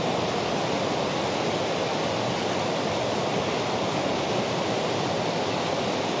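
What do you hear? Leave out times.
Fast-flowing river water rushing over rocks.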